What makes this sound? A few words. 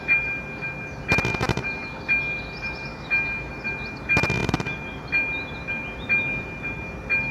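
crossing bell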